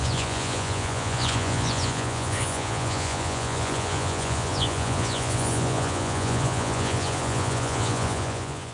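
Outdoor ambience: birds giving short, high, downward-slurred chirps every second or two over a steady hiss and low rumble, fading out at the end.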